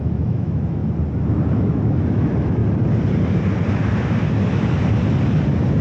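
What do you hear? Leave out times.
Freefall wind rushing over the camera microphone during a wingsuit flight: a loud, steady rush.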